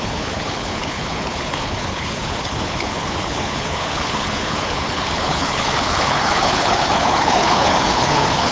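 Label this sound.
traffic noise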